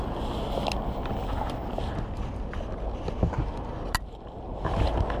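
Handling noise of a backpack being packed close to the microphone: rustling and small knocks, with one sharp click about three and a half seconds in, over a steady low rumble.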